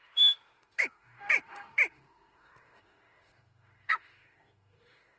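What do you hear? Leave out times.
Grey francolin calling. A run of sharp, evenly spaced notes opens the clip.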